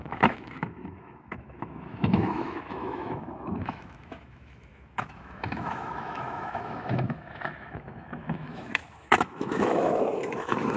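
Skateboard wheels rolling and grinding in surges that rise and fall, broken by several sharp clacks of the board striking the ground. The loudest clack comes about nine seconds in.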